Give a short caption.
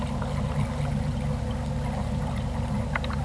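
Steady low rumble with a faint constant hum, the noise of a fishing kayak on the water picked up by its mounted camera.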